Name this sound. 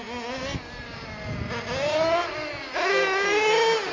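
RC car engine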